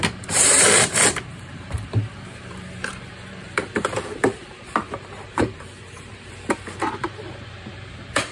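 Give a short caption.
Plastic housing of an Electrolux JetMaxx vacuum cleaner handled by gloved hands.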